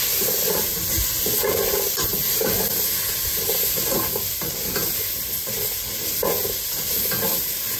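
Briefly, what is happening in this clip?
Onion and garlic frying in a little oil in a pan, sizzling while a spoon stirs and scrapes, with scattered taps of the spoon against the pan.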